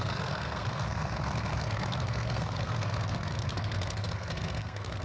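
Drag racing car engine idling with a loud, choppy low rumble and rapid crackle.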